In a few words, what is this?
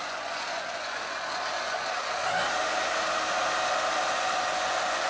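combine harvester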